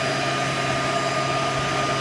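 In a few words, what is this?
leaf blower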